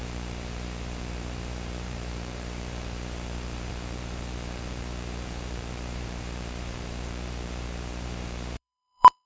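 Steady low mains hum with faint static hiss, cutting off about eight and a half seconds in. Near the end comes a single short, loud beep from a broadcast countdown clock.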